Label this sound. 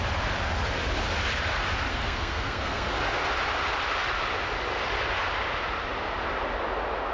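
jet airliner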